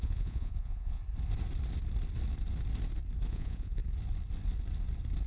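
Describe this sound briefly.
A police motorcycle riding at motorway speed: a steady low rumble of wind rushing over the microphone, with the engine running underneath it.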